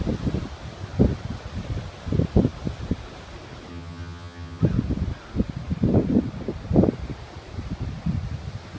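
Strong straight-line thunderstorm winds gusting against the microphone in irregular surges, loudest at the very start and again about four and a half to six and a half seconds in. Beneath them is a steady rush of wind through the trees.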